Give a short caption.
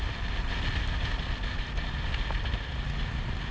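A motorcycle engine heard from the bike itself while riding, with heavy wind rumble on the microphone.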